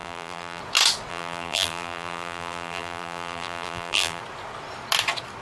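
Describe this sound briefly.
Four sharp clicks of 3 mm laser-cut MDF pieces being pressed hard into their slots on a model car body.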